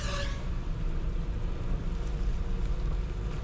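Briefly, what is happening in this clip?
Small 4x4 driving off-road: a steady low rumble of engine and wind noise on the microphone.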